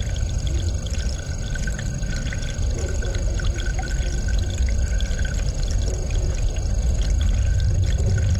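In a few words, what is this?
blue tit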